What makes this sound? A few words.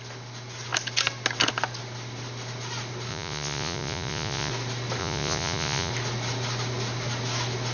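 air gun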